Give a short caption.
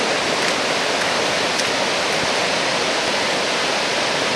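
Steady rush of a swollen, fast-flowing river tumbling over a low weir as white water.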